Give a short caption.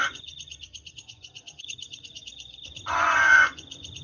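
Crows cawing.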